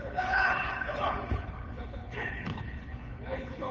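Players shouting calls to each other in a large indoor soccer hall, the voices echoing, with a single sharp thud of the ball being kicked about one and a half seconds in.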